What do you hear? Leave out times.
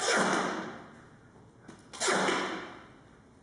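Heavy, regular breathing through a respirator mask.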